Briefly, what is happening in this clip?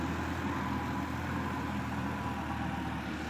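Sonalika DI-50 RX tractor's diesel engine running steadily as the tractor works a flooded paddy field with a rear-mounted rotavator.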